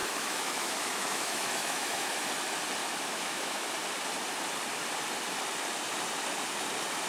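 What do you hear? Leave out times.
Storm runoff rushing down a flooded forest hiking trail and tumbling over rocks in small cascades: a steady, unbroken rush of water.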